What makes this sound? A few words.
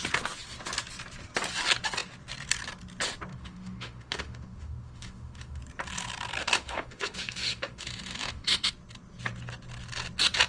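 scraping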